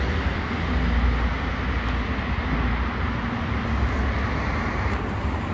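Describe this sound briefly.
Steady road-traffic noise of a city street: a continuous low rumble and hiss.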